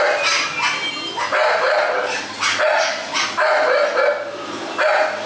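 Thai Bangkaew dogs barking repeatedly, a sharp bark roughly every second with short gaps between.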